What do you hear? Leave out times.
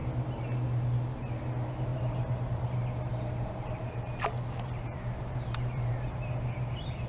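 Birds singing and chirping over a steady low rumble.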